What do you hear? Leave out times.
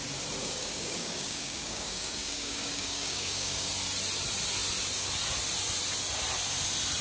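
Self-service car wash pressure-washer lance spraying water onto a car.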